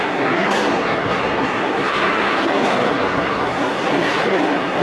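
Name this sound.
metro train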